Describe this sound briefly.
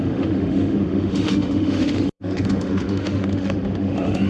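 Steady low drone of the charter boat's engine running.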